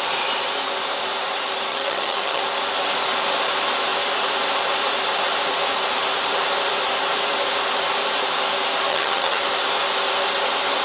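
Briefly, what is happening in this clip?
A steady machine drone throughout.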